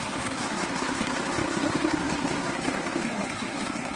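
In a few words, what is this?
truck engine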